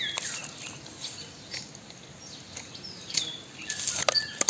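Birds chirping, a few short gliding calls against a faint outdoor background, with a few light clicks about four seconds in.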